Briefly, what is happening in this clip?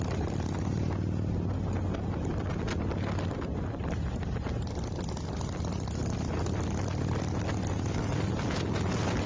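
Harley-Davidson V-twin motorcycle engine running at road speed, heard from the rider's seat with wind buffeting the microphone. The engine note rises and falls a couple of times.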